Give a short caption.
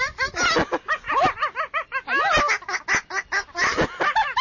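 High-pitched laughter.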